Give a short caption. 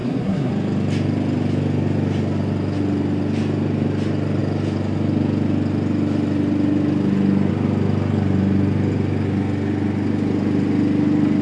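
Honda self-propelled walk-behind lawn mower running steadily while mowing.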